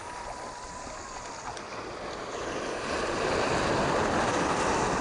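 Sea waves washing and breaking against the boulders of a rock breakwater, swelling to a louder surge over the last couple of seconds, with wind on the microphone.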